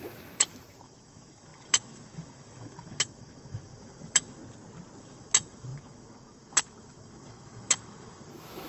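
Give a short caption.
Flint and steel being struck.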